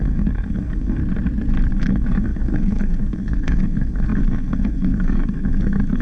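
Wind buffeting a bicycle-mounted camera's microphone while riding over brick paving: a steady low rumble with a rapid patter of small knocks and rattles from the bike on the uneven surface.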